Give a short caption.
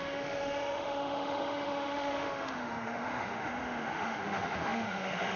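Citroën C2 rally car's four-cylinder engine at full effort on a gravel stage, approaching and growing louder.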